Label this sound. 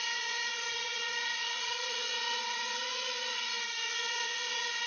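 drone rotors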